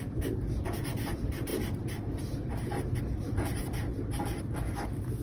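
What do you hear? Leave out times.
Crayola felt-tip marker writing words on a sheet of paper on a wooden table: a quick run of short, faint strokes.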